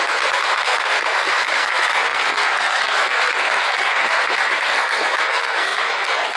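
Audience applauding: a dense, steady run of many hands clapping that eases off a little near the end.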